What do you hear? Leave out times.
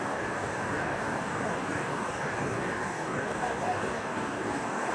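Steady rush of river water pouring over small waterfalls and ledges.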